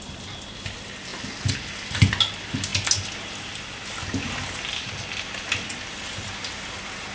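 Raw potato slices sliding off a plate into a pan of olive oil, landing with soft thuds and clatter, busiest between about one and a half and three seconds in. Under it the oil gives a quiet, steady sizzle, kept gentle because it is on medium-low heat for poaching the potatoes rather than browning them.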